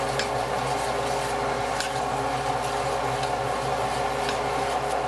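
A steady mechanical hum made of several fixed tones, with a few faint scrapes of a wooden spoon stirring a flour-and-butter roux in a cast iron Dutch oven.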